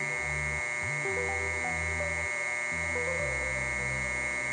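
A salvaged computer hard drive's spindle motor spinning its sandpaper-covered platter as a small disc sander, giving a steady high whine.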